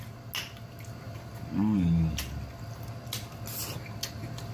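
Mouth noises from chewing a mouthful of chitterlings: sharp wet clicks and smacks at uneven intervals, with a short low hum about one and a half seconds in.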